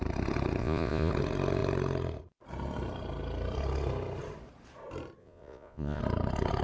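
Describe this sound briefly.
Tiger roaring and growling in a string of about six long, deep calls, with short gaps between them. Several calls cut off suddenly before the next begins.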